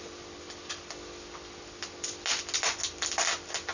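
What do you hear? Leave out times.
Utility knife cutting into the tape and plastic wrapping of a small packed part, with the wrapping crinkling.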